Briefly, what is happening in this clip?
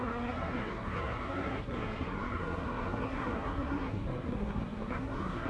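Yamaha MT-09 three-cylinder engine running hard at highway speed, heard from the rider's seat.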